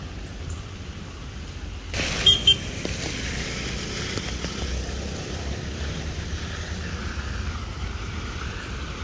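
Road traffic on a rain-wet road: a steady low rumble with a hiss. About two seconds in, the hiss suddenly gets louder, with two brief sharp bumps, and stays up afterwards.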